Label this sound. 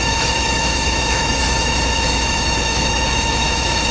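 fire engine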